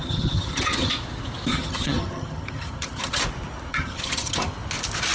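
Aluminium foil crinkling and crackling as it is handled and peeled back on a smoker grate, with scattered sharp clicks of metal tongs; the loudest is a single sharp click about one and a half seconds in, and a dense run of crinkling comes near the end.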